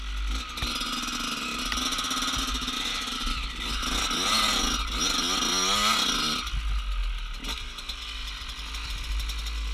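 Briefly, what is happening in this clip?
Off-road motorcycle engines running and revving.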